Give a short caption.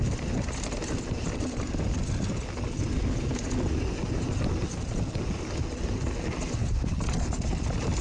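A YT Jeffsy mountain bike ridden fast down a dirt woodland singletrack: a constant rumble of tyres on dirt and a rattling frame and chain, with wind buffeting the microphone.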